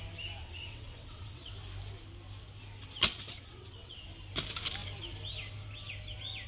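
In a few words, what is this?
dry leaves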